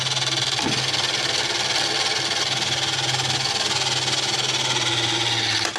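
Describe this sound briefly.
Radio Shack Robotic Banker toy's small electric motor and gearbox whirring steadily as the arm swings, picks up a nickel and carries it to the bank.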